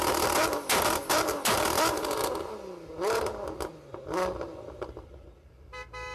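Big-turbo VW R32's VR6 engine revving hard with a rapid string of sharp exhaust pops and bangs, then the revs and pops die away over the next few seconds. Near the end a horn beeps in several quick pulses.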